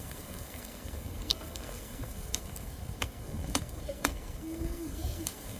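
Scattered sharp clicks, about eight in all, over a steady low rumble of wind buffeting the microphone.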